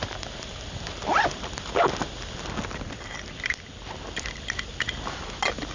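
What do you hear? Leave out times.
Wood campfire crackling, with a few sharp pops and light clinks and scrapes of a metal pot being handled at the fire as food is stirred.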